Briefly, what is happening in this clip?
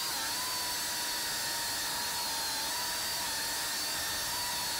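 Tiny Whoop micro FPV drone's motors and propellers whining loudly and steadily.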